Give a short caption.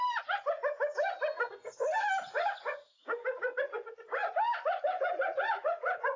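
Spotted hyena giggling.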